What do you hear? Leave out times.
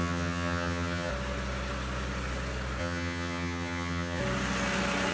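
Caterpillar E120B hydraulic excavator's diesel engine running steadily under load as it digs soil and swings buckets of dirt to a dump truck. The hum stays even throughout, with steady pitched tones fading in and out over it and a couple of faint clicks.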